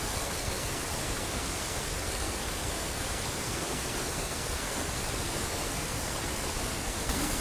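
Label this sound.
waterfall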